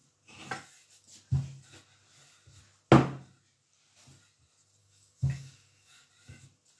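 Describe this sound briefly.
Wooden rolling pin rolling out pastry dough on a floured wooden board, giving about six irregular knocks as it is set down and pushed across the board.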